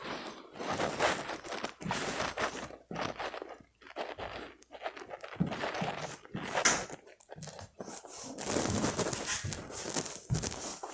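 Footsteps across a hard floor, with irregular crunching and rustling.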